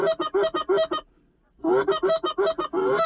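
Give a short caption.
Goose call blown in a steady calling sequence.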